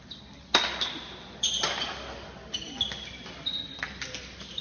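Badminton rally in a sports hall. There are sharp racket hits on the shuttlecock, the loudest about a second in, and short high squeaks of players' shoes on the court floor several times.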